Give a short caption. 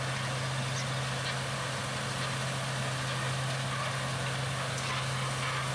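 A John Deere 6145R tractor pulling a Top Air twin-row onion harvester, with a Kenworth truck driving alongside, running steadily under working load. A constant low engine hum with a steady mechanical noise over it.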